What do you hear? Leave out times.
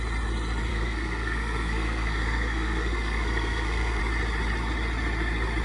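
Massey Ferguson 385 tractor's four-cylinder diesel engine running steadily under load as it pulls a rotavator.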